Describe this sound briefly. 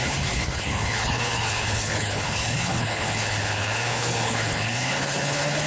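STIHL two-stroke brush cutter with a metal blade running at high speed through long grass.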